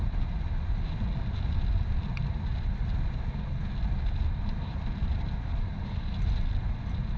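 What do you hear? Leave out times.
Wind buffeting the microphone on a moving bicycle: a steady low rumble of rushing air.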